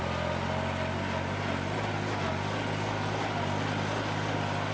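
New Holland 3630 Special Edition tractor's diesel engine running steadily under load while pulling a tined cultivator through hard, dry soil. It is working in second gear, which the operator finds too high a gear for this soil.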